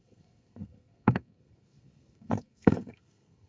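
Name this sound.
wooden boat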